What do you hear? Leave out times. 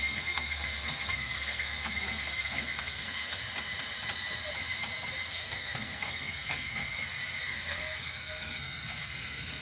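Travel trailer's scissor stabilizer jacks being retracted by an electric motor: a steady motor whine with gear noise and faint ticking as the jacks fold up.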